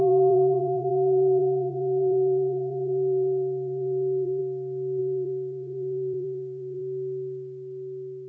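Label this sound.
bell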